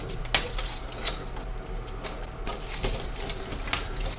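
Flush cutters snipping 3D-printed plastic parts off their sprues: a series of sharp clicks, the sharpest about half a second in and again just before the end, with light plastic handling noise between.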